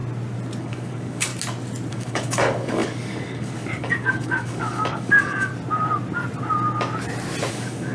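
A person whistling a tune softly, the pitch stepping from note to note, starting about halfway through. Before it come a few light clicks and a short rustle, like cards being handled.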